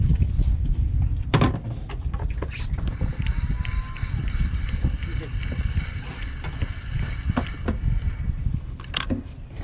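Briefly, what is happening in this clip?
Wind buffeting the microphone.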